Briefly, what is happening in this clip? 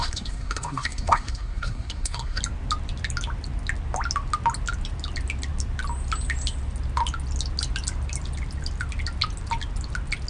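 Water dripping and splashing into the basin of a Shinto shrine's temizuya purification fountain: many quick, irregular drips.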